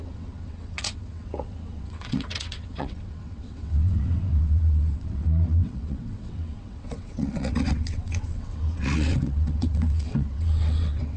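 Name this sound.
router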